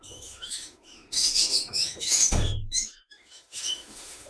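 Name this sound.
lovebird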